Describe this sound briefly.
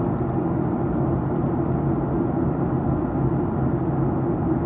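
Steady cabin noise of a Boeing 737-900ER in descent, heard from a window seat: an even rush of airflow over the fuselage with the hum of its CFM56 engines.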